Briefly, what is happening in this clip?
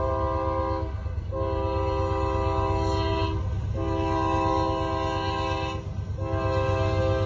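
Diesel locomotive's multi-note air horn sounding a run of long blasts broken by short gaps as the train approaches a grade crossing, over the train's low rumble.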